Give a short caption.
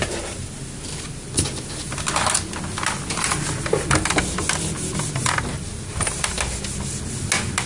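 Scattered light clicks and taps of hands setting out an ironing pad and placing small fabric pieces on it.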